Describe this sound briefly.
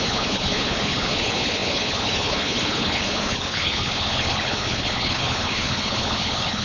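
Sawmill bandsaw machine running steadily with an even low mechanical hum as durian-wood planks are fed through the blade.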